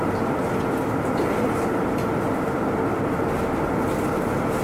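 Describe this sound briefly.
Inside a Kyoto city bus: a steady hum with a constant tone as the bus moves evenly or stands.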